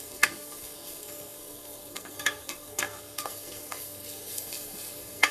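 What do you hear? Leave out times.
A spatula stirring and scraping onion-tomato masala in a stainless steel kadai over a soft, steady frying sizzle.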